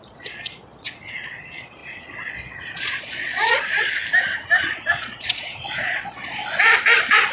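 Ducks quacking: scattered calls that build into a fast, loud run of quacks near the end.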